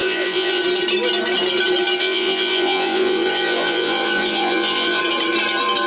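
Many large bells worn by a troupe of carnival jesters, clanging together in a loud, continuous, dense ringing as the troupe moves.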